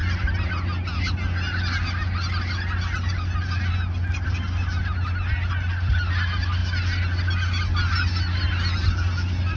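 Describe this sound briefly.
A large flock of greater white-fronted geese calling continuously, many overlapping honks with no pause, over a steady low hum.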